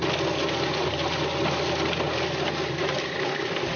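Yardbird chicken plucker running, its drum tumbling scalded birds against the rubber fingers while a hose nozzle sprays water into it: a steady rushing, spattering noise that comes in suddenly just after the start.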